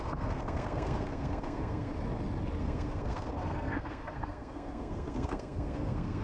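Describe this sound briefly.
Mountain bike running fast down a dirt trail: wind rushing over the camera microphone, with a low rumble from the tyres and a constant clatter of small knocks from the bike.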